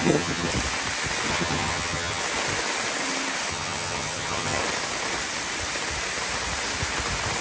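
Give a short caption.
Heavy typhoon rain pouring steadily, with gusts of wind buffeting the microphone in brief low rumbles.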